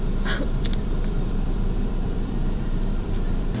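Steady low rumble of a car's idling engine heard inside the cabin, with a short laugh about half a second in. The rumble stops abruptly near the end.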